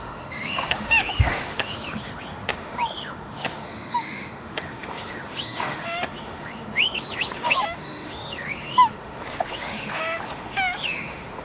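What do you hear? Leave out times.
Black swans and their cygnets calling while feeding on the water.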